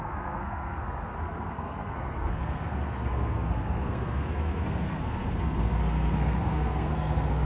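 Road traffic with a steady low hum. A car's engine and tyres grow louder as it approaches and passes close by near the end.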